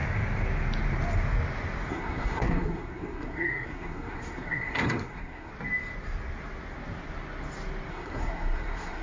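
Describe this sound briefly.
Doors of a 2015 Lexus ES350 sedan being shut with solid thuds.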